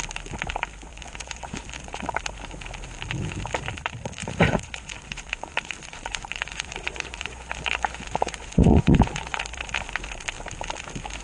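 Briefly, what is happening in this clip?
Underwater coral reef ambience: a constant crackle of sharp clicks, typical of snapping shrimp. A few louder low rumbles break through.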